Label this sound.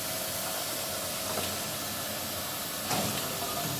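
gilding machine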